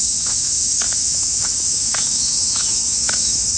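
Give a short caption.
A chorus of cicadas buzzing steadily and loudly at a high pitch.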